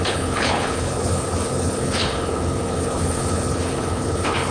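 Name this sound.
spray gun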